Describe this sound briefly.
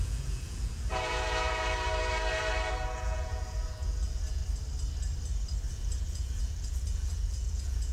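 An approaching Norfolk Southern freight's lead diesel locomotive sounds its multi-chime air horn in two long blasts.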